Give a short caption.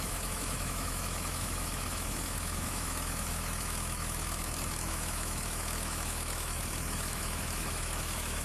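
Mahindra Arjun Ultra-1 555 DI tractor's four-cylinder diesel engine running steadily.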